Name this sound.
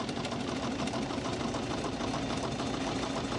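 steam engine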